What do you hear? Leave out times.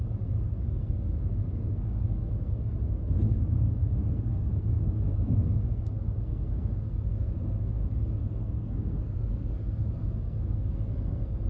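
Car driving at highway speed: a steady low drone of tyre and engine noise, with a couple of faint clicks.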